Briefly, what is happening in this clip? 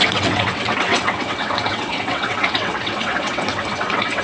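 Thick potato curry (dum aloo) simmering in a kadai.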